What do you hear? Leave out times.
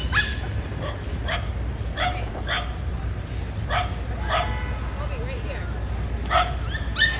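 A small dog barking repeatedly in short, high-pitched barks, several coming in quick pairs, over a steady low city rumble.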